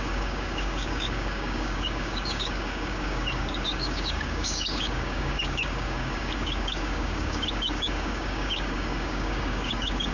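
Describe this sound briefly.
Young chicken peeping: short, high chirps scattered at irregular intervals while it dust bathes.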